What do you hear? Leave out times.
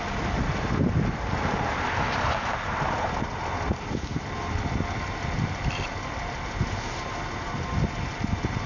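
City street ambience of traffic passing.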